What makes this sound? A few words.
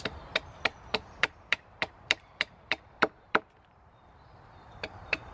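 wood carving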